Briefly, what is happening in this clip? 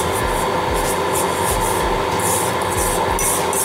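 Hands packing salted fish into a plastic tub and scraping loose salt out of a stainless steel bowl: a run of short, faint gritty scrapes and rubs.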